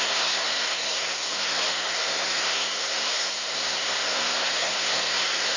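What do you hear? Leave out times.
Steady hiss of steam escaping from the standing Peppercorn A1 Pacific steam locomotive 60163 Tornado.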